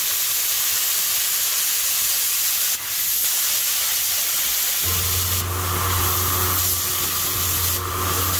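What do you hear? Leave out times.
Handheld plasma cutter cutting 10 mm steel plate freehand: a loud steady hiss.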